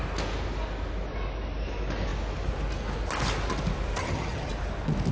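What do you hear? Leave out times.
Badminton rackets striking a shuttlecock in a doubles rally.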